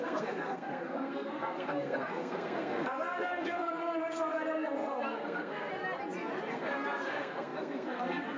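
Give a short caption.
Several women's voices talking over one another, some through microphones, with the echo of a large hall.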